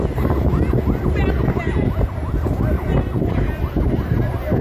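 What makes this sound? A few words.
siren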